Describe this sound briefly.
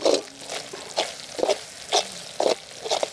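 Long metal perforated ladle scraping and knocking against a metal kadai as onion and chilli-powder masala is stirred, each stroke ringing the pan, with the masala sizzling as it fries. The strokes come quickly and irregularly all through.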